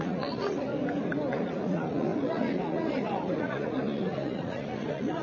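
Large crowd of spectators chattering: many voices talking over one another in a steady babble, with no single voice standing out.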